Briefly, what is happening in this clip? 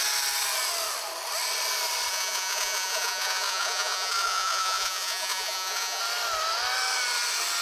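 Greenworks 40V cordless electric chainsaw cutting through a log, its motor whining with the chain, the pitch sagging and recovering as the bar loads in the wood.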